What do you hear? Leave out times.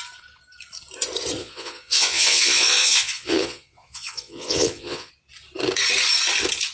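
Loud slurping of liquid from a spoon.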